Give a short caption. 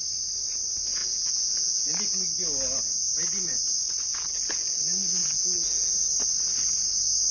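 Steady, high-pitched insect chorus droning without pause.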